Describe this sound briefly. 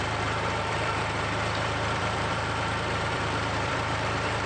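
Tractor engine running steadily at slow working speed while pulling a side-mounted vineyard hoe through the soil.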